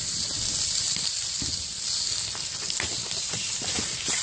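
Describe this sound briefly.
Thin-cut beef short ribs sizzling in a frying pan over a wood campfire, with scattered pops.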